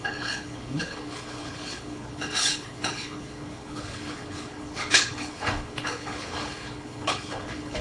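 Metal utensil clinking and scraping on a ceramic plate as dragon fruit flesh is mashed for its juice, in scattered light knocks, over a faint steady hum.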